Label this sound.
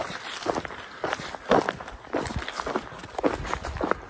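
footsteps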